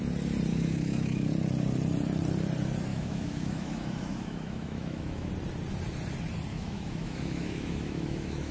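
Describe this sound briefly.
Road traffic: motorcycle and car engines running past on a city street.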